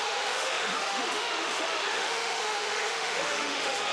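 Steady noise of a large arena crowd, with single voices shouting out of it here and there.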